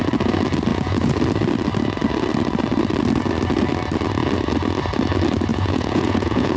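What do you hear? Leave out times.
Fireworks display in a dense barrage: many aerial shells bursting and crackling in rapid, overlapping succession as one continuous din.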